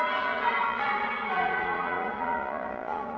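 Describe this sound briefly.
Half-muffled change ringing on church tower bells during a quarter peal: one stroke of each bell rings open and the next is damped by a leather muffle on the clapper.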